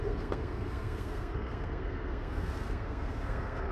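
Steady low rumble and hiss inside the cabin of a running 2019 Chevy Blazer at idle, with a faint click about half a second in.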